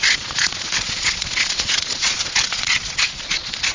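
Hot fat popping and crackling in cast-iron skillets of bacon and fried eggs over a campfire: irregular sharp crackles, several a second.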